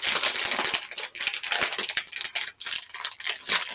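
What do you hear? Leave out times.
A foil-lined plastic snack bag crinkling and crackling continuously as it is torn open by hand and its contents are pulled out.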